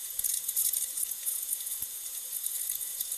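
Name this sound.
parts handling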